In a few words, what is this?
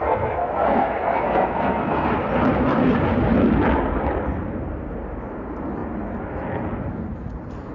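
jet engine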